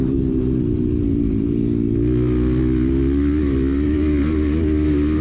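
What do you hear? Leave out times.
Honda Bros 125's single-cylinder four-stroke engine being ridden hard on a dirt trail, its revs rising and falling with the throttle and gear changes.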